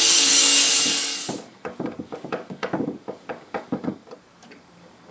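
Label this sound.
cordless drill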